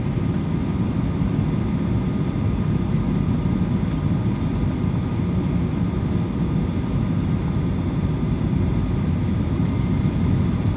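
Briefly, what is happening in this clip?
Airliner cabin noise on the descent to landing: a steady low rumble of jet engines and airflow heard from a window seat.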